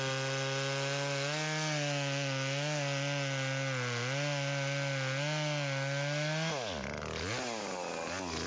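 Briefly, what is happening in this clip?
Chainsaw cutting through a maple log, running at a steady pitch under load in the cut.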